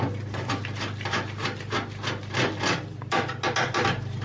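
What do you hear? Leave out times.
Screwdriver backing out motherboard screws in a steel PC chassis: many small clicks, scrapes and taps of metal on metal, irregular throughout, over a low steady hum.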